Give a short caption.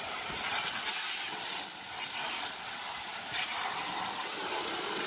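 Hard jet of water from a hose spray nozzle hissing steadily as it blasts a car's tyre, wheel and wheel arch, with water splashing off.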